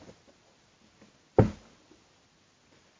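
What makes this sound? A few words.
plastic bottle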